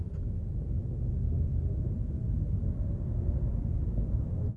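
Steady low wind rumble buffeting the microphone, dropping out for an instant near the end.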